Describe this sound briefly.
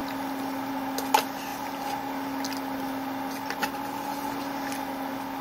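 Spoon clicking and scraping in a plastic yogurt cup: four sharp clicks.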